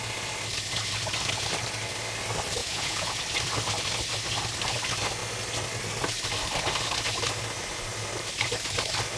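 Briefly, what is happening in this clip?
Tap water running while bluegills are rinsed and cleaned under it, with small splashes and knocks from handling the fish.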